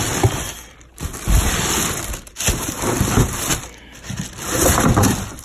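Plastic film crinkling and cardboard scraping as a plastic-wrapped unit is pulled out of its box, coming in several uneven bursts with short pauses between them.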